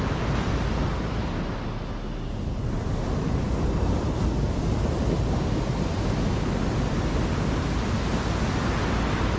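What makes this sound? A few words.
ocean surf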